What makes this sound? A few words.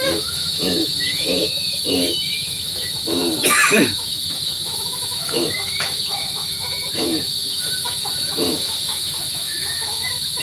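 chicken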